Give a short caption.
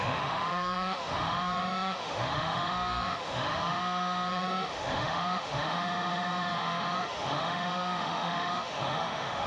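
Two-stroke Stihl chainsaw sawing through a teak log.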